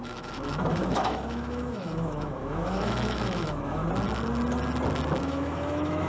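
Side-loader garbage truck's engine and hydraulics working the automated lifting arm as it tips a wheelie bin and sets it back down. The pitch wavers up and down and then rises steadily near the end, over a low steady rumble, with a brief knock about half a second in.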